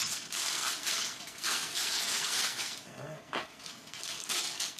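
Clear plastic packaging bag crinkling and rustling as it is handled and pulled off parts packed in foam. The crinkling is dense for the first few seconds, then eases to a few sharper crackles.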